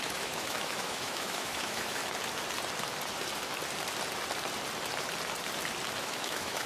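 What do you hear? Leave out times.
Steady rain falling on a hard surface, an even hiss dotted with many separate drop hits.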